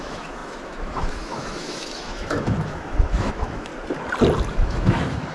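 Drift boat floating on a river: water lapping against the hull, with wind on the microphone giving a few low thumps.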